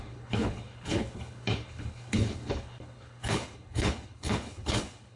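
Kitchen knife slicing oyster mushrooms on a plastic cutting board: about ten sharp knocks of the blade on the board, roughly two a second.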